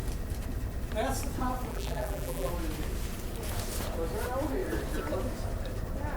Appleton, WI, USA - Ormsby Stairs and Attic
Walking up the stairs to the Ormsby attic. Notice how dead the space is, on account of all of the wood–you can hardly hear the speakers even though the space was not large.
22 October 2015